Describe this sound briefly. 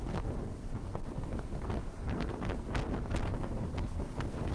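Wind buffeting a phone's microphone through the open side window of a vehicle travelling fast along a road: a constant loud rush full of rapid gusts, with the vehicle's running and road noise underneath.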